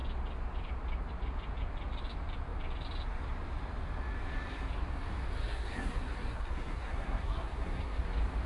新生公園, Taipei EXPO Park - Sitting in the park
in the Park, Environmental sounds, Birds singing, Traffic Sound, Aircraft flying through, Tourist, Clammy cloudy, Binaural recordings, Zoom H4n+ Soundman OKM II